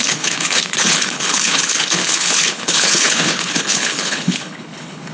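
Clear plastic parts bag crinkling and rustling as hands handle it, in irregular bursts that stop about four and a half seconds in.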